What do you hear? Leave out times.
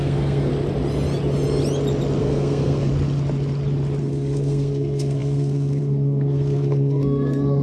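Stand-up jet ski engine idling with a steady low hum as it comes in slowly.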